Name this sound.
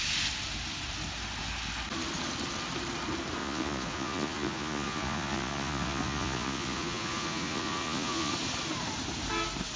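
wheel loader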